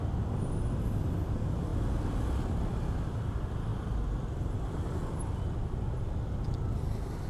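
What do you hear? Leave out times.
Slow, congested street traffic of motor scooters and cars: a steady low rumble of engines creeping along in a jam.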